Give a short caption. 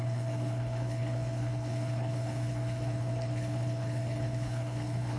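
A steady low electrical hum.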